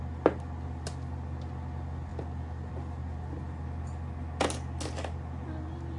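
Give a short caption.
Mahjong tiles clacking as they are drawn and discarded on a felt-topped table.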